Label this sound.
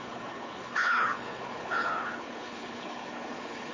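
crow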